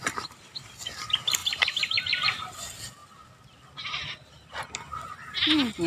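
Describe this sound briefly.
Goats bleating.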